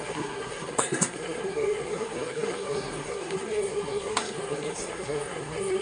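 A spatula scooping and scraping fried rice from a wok into a small bowl, with two sharp clinks a little over half a second in and another midway, over a steady hum.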